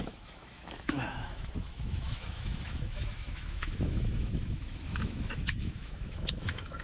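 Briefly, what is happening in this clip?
Steel concrete-pump hose clamps being picked up and clanking against each other, heard as scattered, irregular knocks over a low rumble.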